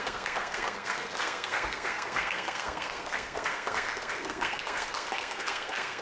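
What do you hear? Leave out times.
Audience applauding.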